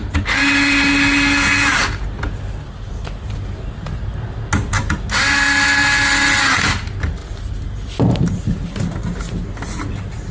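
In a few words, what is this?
power drill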